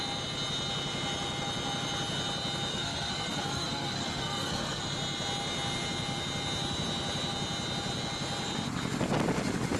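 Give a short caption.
CH-47 Chinook tandem-rotor helicopter hovering.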